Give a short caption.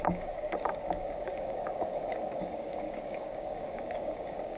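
Water noise on an underwater camera held by a spearfisher.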